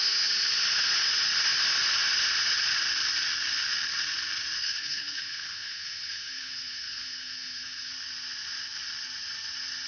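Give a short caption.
2005 Suzuki GSX-R1000 (K5) inline-four sport-bike engine heard from an onboard camera.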